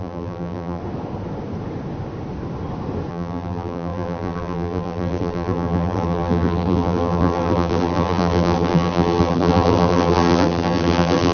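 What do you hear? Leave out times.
Rebuilt Bulleid Battle of Britain class three-cylinder steam locomotive 34053 working hard as it approaches and passes with a train of coaches.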